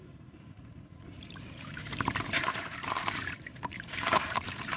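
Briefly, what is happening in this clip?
Wet sand-cement crumble scrunched and squished by hands in a shallow basin of water, a loud, dense gritty hiss.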